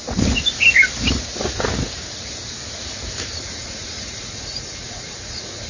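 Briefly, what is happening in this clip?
Red-whiskered bulbul moving at its nest.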